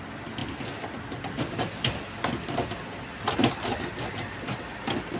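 Irregular plastic clicks and knocks of a toner cartridge being lowered and pressed into its slot in an HP Color LaserJet Pro MFP M176n laser printer. The loudest knock comes near the end.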